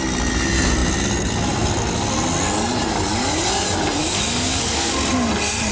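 Off-road race buggy's engine revving hard, the pitch climbing and dropping again and again as it fights its way up a muddy bank.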